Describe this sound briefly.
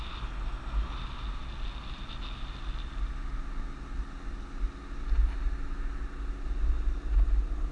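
Wind buffeting the microphone and tyre noise from an e-bike riding along a paved road, with a steady low rumble.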